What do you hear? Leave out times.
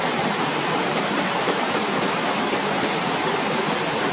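Waterfall: a steady, even rush of falling water with no breaks or changes.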